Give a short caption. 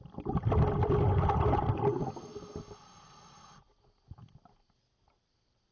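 Diver's exhaled air bubbling out underwater close to the microphone.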